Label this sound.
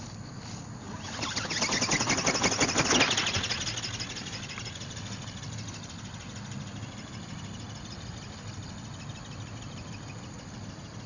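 ornithopter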